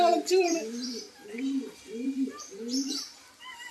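A pigeon cooing: a run of low, rounded notes about every half second, after a brief stretch of a woman's voice at the start. A few faint higher bird chirps come near the end.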